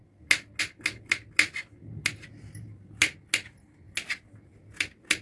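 Knife chopping garlic cloves on a cutting board: sharp, irregular taps of the blade hitting the board, about two or three a second, with a short lull around two seconds in.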